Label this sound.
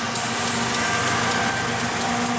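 freight train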